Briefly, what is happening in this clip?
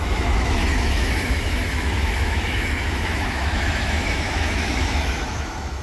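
Two Class 390 Pendolino electric express trains pass at speed one after the other.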